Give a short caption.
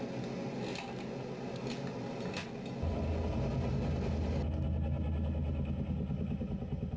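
A few sharp knocks.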